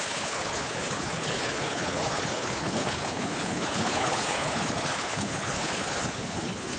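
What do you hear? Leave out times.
Caribbean Sea waves breaking and washing over rocks and a stone breakwater: a steady rush of surf.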